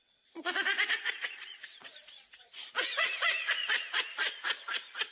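A person laughing hard in quick, rapid pulses: one bout starting about half a second in, and a louder one about three seconds in.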